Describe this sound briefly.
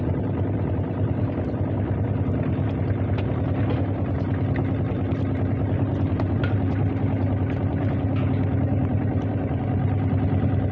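Small fishing boat's motor running steadily with an even hum that grows a little louder over the stretch, with a few faint clicks and knocks from line handling in the boat.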